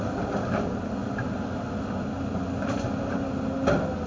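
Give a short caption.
Volvo crawler excavator's diesel engine running steadily as the machine works its bucket through brush.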